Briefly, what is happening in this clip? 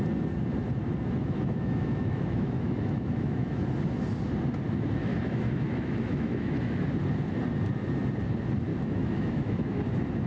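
Steady rumbling running noise heard inside the cabin of an N700A Shinkansen travelling at speed, with a faint steady high whine above it.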